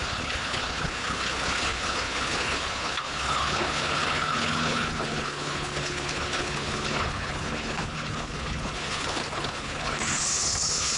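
Vehicle engine running steadily during a tow-rope recovery from deep mud, with a single sharp knock about two and a half seconds in and a brief hiss near the end.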